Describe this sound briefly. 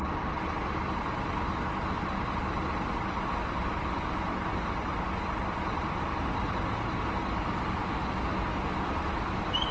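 Steady road traffic noise.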